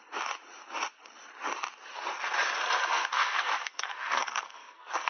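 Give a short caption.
Crunchy chewing of a mouthful of shaved ice, in short bursts, and a metal spoon scraping and digging through packed shaved ice in its container.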